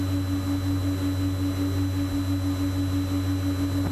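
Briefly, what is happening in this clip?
Twin electric motors and propellers of a TwinStar model plane, heard from the onboard camera in flight.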